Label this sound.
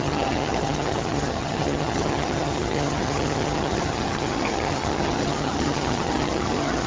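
rain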